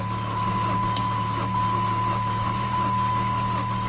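Old Saturn's double-overhead-cam four-cylinder turning over on the starter in hard cold without catching: a steady low drone with a thin high whine. The compression doesn't sound right to the owner.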